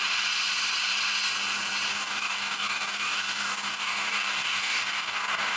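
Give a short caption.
Airbrush spraying a wet clear gloss coat.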